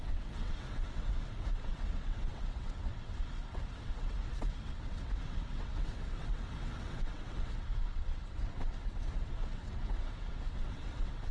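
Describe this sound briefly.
Wind buffeting hard on the microphone of a windsurfing board camera, mixed with water rushing and slapping against the moving board.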